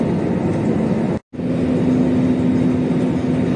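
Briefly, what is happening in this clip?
Airbus A320 cabin noise in flight: a steady rush of jet engines and airflow heard from a window seat over the wing, with a low hum that fades and returns.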